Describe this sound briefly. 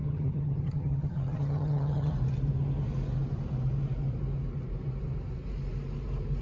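Steady low drone of a car driving, heard from inside the cabin: engine and road noise.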